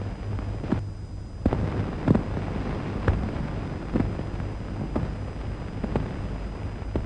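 Hiss and low hum of an old optical film soundtrack between lines of dialogue, with faint clicks and pops about once a second.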